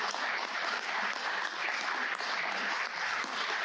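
Audience applauding: many hands clapping in a steady, even clatter.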